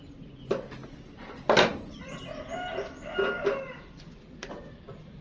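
A chicken calls for about two seconds in the middle. Just before it comes one sharp, loud knock, and a few fainter clicks fall around it.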